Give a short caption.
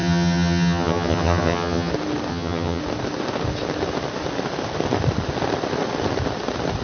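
A motor vehicle engine runs close by.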